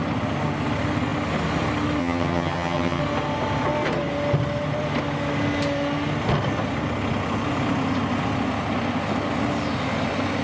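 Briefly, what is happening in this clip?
Volvo EC210B excavator's diesel engine working under load.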